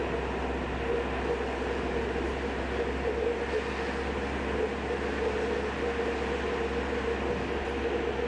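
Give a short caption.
Steady drone of a car driving: engine and road noise with a constant low rumble and a steady mid-pitched hum.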